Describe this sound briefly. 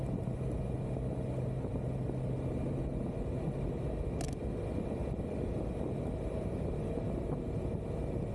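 Wind rushing over the microphone with road noise from a Yamaha Xmax scooter riding at speed.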